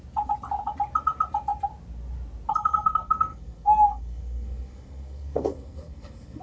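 Peruvian ceramic whistling vessel (huaco silbador) shaped like a dog, tilted to and fro so the water inside pushes air through its whistle: hooting, warbling tones that flip between a lower and a higher note, in two runs of about a second and a half, then a single hoot. About five seconds in comes a single clay knock as the vessel is set down on the table.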